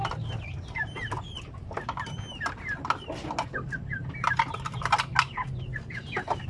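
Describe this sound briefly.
Young shamo chickens clucking in a coop: many short calls, some rising or falling in pitch, with sharp clicks mixed in.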